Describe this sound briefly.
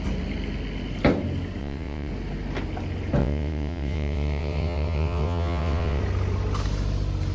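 Diesel engines running steadily: an Iveco tipper truck idling as it tips a load of soil.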